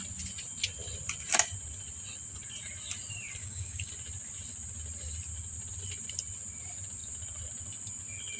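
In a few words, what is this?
insect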